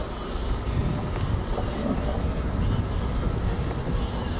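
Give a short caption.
Wind buffeting the camera microphone as a steady low rumble, with faint voices in the background and a few brief high ticks.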